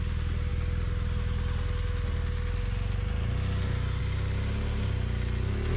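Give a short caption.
Twin-cylinder adventure motorcycle engine idling steadily.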